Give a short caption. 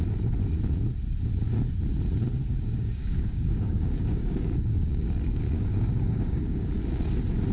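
Wind buffeting a GoPro HERO5 Black's microphone while skiing downhill at speed: a loud, steady rumble, over a fainter hiss of skis sliding on snow.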